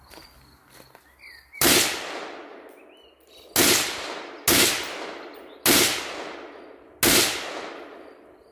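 Five gunshots from a shoulder-fired long gun at an irregular pace, roughly a second to a second and a half apart with one quicker pair in the middle. Each shot is a sharp crack followed by a long fading echo.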